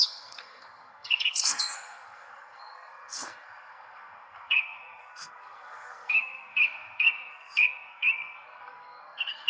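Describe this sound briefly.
Birds chirping.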